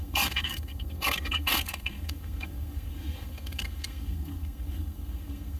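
Three quick rasping strikes in the first two seconds as a fire is struck into a bundle of wood shavings, then soft rustling of the tinder as it catches a small flame.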